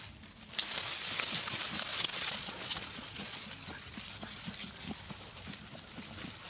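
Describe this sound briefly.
A dog digging and nosing into a hole in dry grass and soil.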